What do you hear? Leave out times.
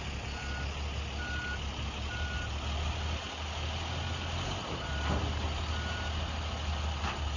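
Dump truck's diesel engine running with a deep, steady rumble as the truck manoeuvres the loaded trailer.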